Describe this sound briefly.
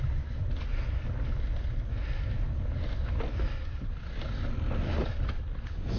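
Wind buffeting the microphone of a mountain bike riding at speed, a constant heavy rumble, with frequent clatter and knocks as the bike rattles over rough trail.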